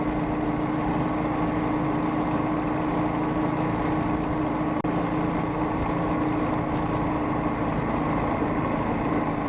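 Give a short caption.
Small engine of a homemade rail speeder running steadily as the cart travels along the track, an even drone that holds the same pace throughout.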